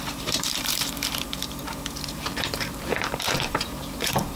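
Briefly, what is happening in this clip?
Kitchen knife cutting a tomato on a wooden cutting board.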